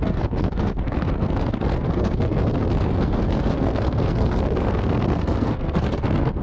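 Wind buffeting the microphone of a Honda Gold Wing touring motorcycle at motorway speed, a loud continuous rush with rapid flutter, over the bike's running and tyre noise.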